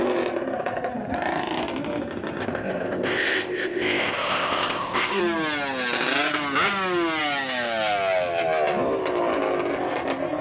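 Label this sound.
motorcycle engine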